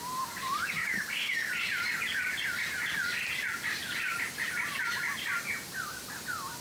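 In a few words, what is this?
birds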